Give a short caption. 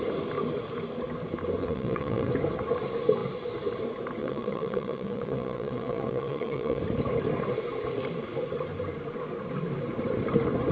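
Steady underwater ambience heard through a dive camera's housing: an even, murky noise with a low hum in it and no distinct events.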